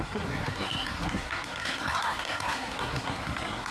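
Players' voices calling out during a sand volleyball rally, with scattered sharp clicks and a constant low rumble behind them.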